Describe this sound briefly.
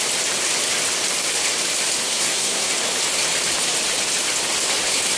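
Steady rain falling, with a few louder single drops striking close by.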